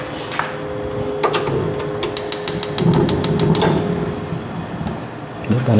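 Gas hob burner being lit: a single click, then the igniter clicking rapidly and evenly, about six or seven sparks a second for roughly a second and a half, until the burner catches.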